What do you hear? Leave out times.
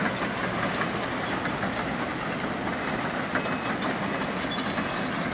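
Heavy machinery running with dense, rapid metallic clattering and a few short high squeaks.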